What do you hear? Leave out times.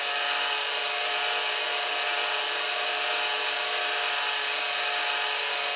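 Milling machine spindle running a tiny 1.5 mm end mill as it cleans up the inside edges of a cast pocket, a steady whine with a fine cutting hiss.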